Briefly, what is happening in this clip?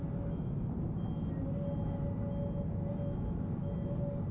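Hidromek hydraulic excavator's diesel engine running steadily as it digs and loads.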